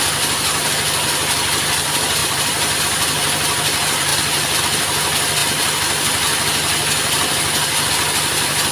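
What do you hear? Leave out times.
Sawmill's engine running steadily at a constant speed, driving the saw with no change in pitch.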